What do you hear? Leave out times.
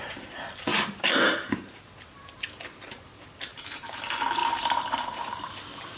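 Close-miked eating sounds.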